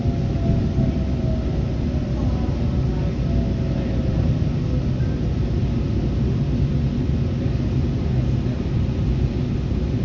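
Train rumbling at the platform, a steady low rumble with a faint whine that sinks slightly in pitch over the first few seconds.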